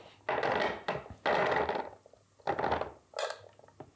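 Soaked cashews being tipped and scooped into a bowl on a kitchen scale: four short clattering, rustling pours, the loudest about one and a half seconds in.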